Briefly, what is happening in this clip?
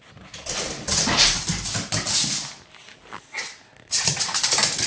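Border terrier–Jack Russell cross sniffing and snuffling hard in quick bursts, in two long spells.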